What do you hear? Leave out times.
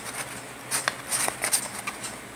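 Small cardboard-and-plastic earphone box handled and turned in the hand.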